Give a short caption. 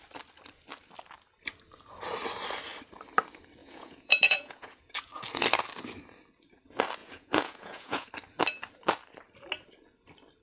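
Close-miked crunching and chewing of crispy fried pork: irregular sharp crunches of the crackling skin between softer wet mouth noises.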